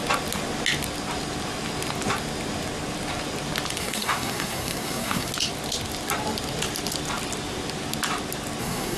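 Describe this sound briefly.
Mayonnaise squeezed from a soft plastic pouch in thin squirts over a salad layer.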